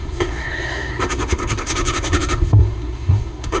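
A handheld scratcher scraping the coating off a scratch-off lottery ticket in rapid short strokes, with one sharper knock about two and a half seconds in.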